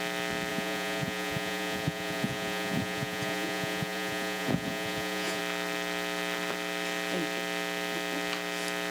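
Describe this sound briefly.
Steady electrical mains hum in the microphone and sound system, a buzz made of many evenly spaced tones, with a few faint knocks and taps.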